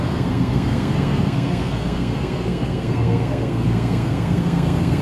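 Motor vehicle engine running with a steady low hum.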